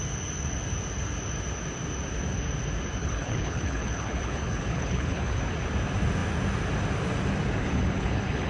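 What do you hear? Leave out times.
E6 and E5 series Shinkansen train pulling into the station past the platform at low speed, a steady rumble of wheels and running gear.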